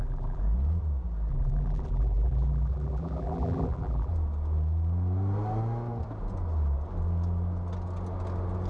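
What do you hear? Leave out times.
Supercharged four-cylinder engine of a Lotus Exige S running at low revs while the car rolls slowly, heard from inside the cabin.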